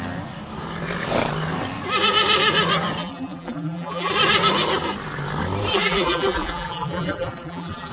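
Horses whinnying, one call after another about every two seconds, each a wavering, quavering neigh.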